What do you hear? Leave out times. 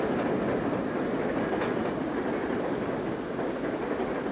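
VIA Rail's The Canadian passenger train rolling across a trestle bridge.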